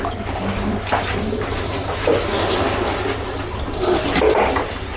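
Water scooped with a plastic dipper from a plastic bucket and poured and splashed into a plastic basin during a child's bath, with several separate splashes, the loudest about four and a half seconds in.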